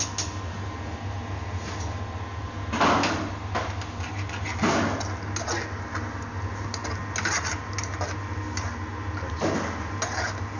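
Long metal spoon stirring and scraping chicken in sauce in a hot aluminium frying pan on a gas burner. Four loud metal knocks and smaller clicks of spoon and pan land a few seconds apart over a steady low drone.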